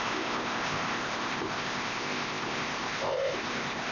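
Steady, dense whirring hiss of circular sock-knitting machines running in a knitting hall, with faint voices under it near the end.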